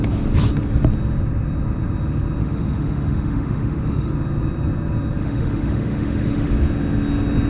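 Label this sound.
horn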